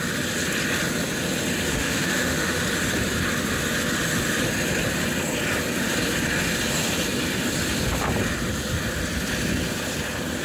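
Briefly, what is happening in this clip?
Eurocopter EC130 helicopter running on the ground: the single turboshaft engine whines steadily while the main rotor turns.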